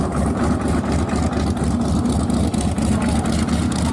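Nanchang CJ-6 trainer's nine-cylinder radial engine idling as the plane taxis close by, running with an even, rapid pulsing beat.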